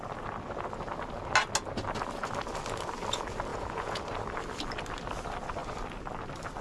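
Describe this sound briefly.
Large pot boiling hard over an open wood fire: steady bubbling with small crackles from the fire.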